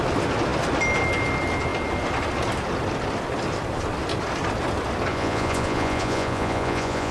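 A steady rumbling background noise sets in suddenly out of silence and runs on evenly, with a brief thin high tone about half a second in.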